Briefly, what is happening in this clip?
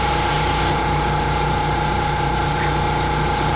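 Small airbrush air compressor running with a steady hum and a strong single tone, while the airbrush's spray hiss swells and fades several times as the trigger is worked.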